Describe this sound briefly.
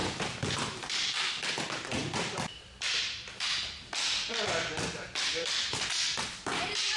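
Rattan fighting sticks striking in full-contact sparring between fighters in padded armour and helmets.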